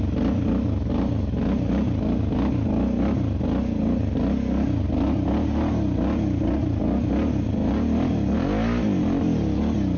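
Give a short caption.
Kawasaki KFX 700 ATV's V-twin engine running under throttle as it is ridden, revving up and down continuously.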